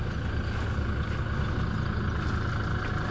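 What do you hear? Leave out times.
Toyota Hilux ute engine idling steadily while hitched to a boat trailer.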